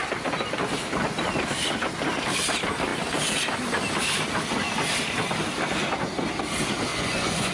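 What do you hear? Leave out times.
Steam train passing: the 1902 Beyer Peacock 2-6-0 tender locomotive C22 and its carriages rolling steadily closer, their wheels clattering over the rail joints and growing louder.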